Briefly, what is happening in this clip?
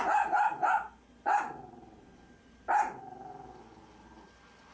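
Small dog barking: a quick run of four barks.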